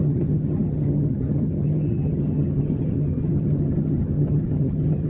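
Jet airliner cabin noise during the takeoff roll: engines at takeoff power and wheels on the runway making a loud, steady low rumble, heard from inside the cabin.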